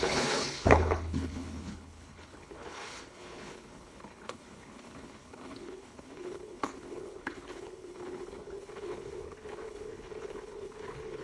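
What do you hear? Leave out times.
A man chugging a sports drink from a plastic bottle, mostly faint gulping and swallowing.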